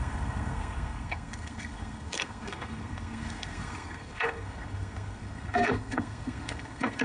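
Handling noise of a small sheet-metal cover and a tube of silicone sealant: scattered sharp clicks and taps, with a quick run of louder clicks near the end.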